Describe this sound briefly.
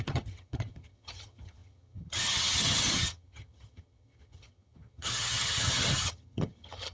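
Cordless power tools driving screws into 18 mm melamine-faced chipboard.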